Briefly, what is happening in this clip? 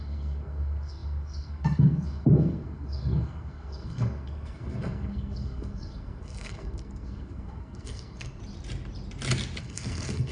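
Small birds chirping over and over in the background while garlic, beet pieces and herbs are dropped and packed into a large glass jar.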